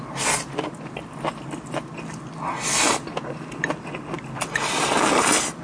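Close-miked biting and chewing of a wild pine mushroom (songi), heard as several short noisy swells.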